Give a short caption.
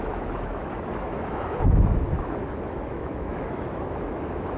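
Rushing white water below a weir, steadily growing louder as the kayak paddles into the turbulent current, with kayak paddle strokes splashing.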